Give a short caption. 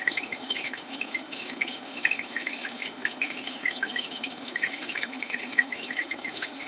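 Water dripping and trickling in a dense, steady patter of small drips, with a faint steady hum underneath.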